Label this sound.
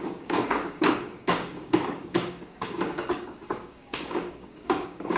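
footsteps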